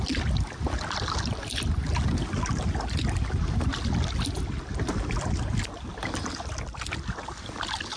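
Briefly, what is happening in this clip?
Kayak paddling: the paddle blades dipping, splashing and dripping water in irregular strokes.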